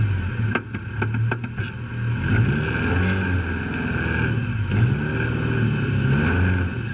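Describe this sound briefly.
Trophylite off-road race truck's engine under hard driving, its pitch climbing and falling again and again with throttle and shifts over dirt.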